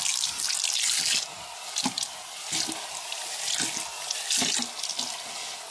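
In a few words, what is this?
sink tap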